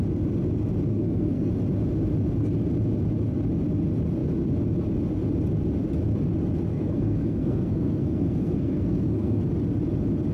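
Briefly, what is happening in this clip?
Steady cabin noise inside a Boeing 737-700 climbing out after take-off, heard from a window seat by the wing: the CFM56-7B engines at climb power and the rush of airflow, a deep even drone that holds level throughout.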